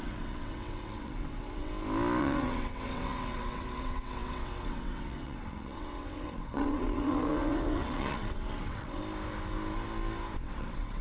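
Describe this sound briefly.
Dirt bike engine revving while riding, its pitch climbing and dropping back again and again as the throttle is opened and closed.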